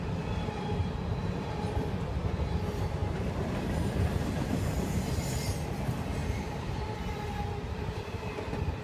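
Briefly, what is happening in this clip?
A freight train's cars rolling past a grade crossing: a steady rumble of steel wheels on rail, with sharp clicks and steady ringing tones over it.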